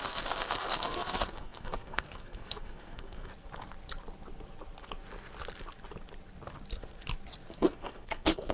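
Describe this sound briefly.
Close-miked eating: chewing and smacking on chewy glass noodles, with small clicks throughout.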